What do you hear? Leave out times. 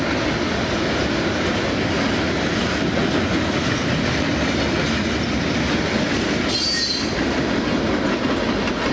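Freight train cars, boxcars and covered hoppers, rolling steadily past on steel rails.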